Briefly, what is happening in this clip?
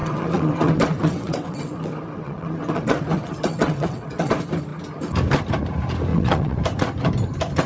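Flywheel-driven mechanical power press running with a steady hum, its ram striking steel rod in repeated sharp metal blows as the rod is fed through the tooling, with clanks of loose rod against the machine.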